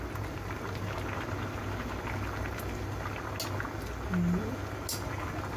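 Water boiling in a wok with carrot sticks and broccoli florets in it, a steady bubbling, with two sharp clicks about three and a half and five seconds in.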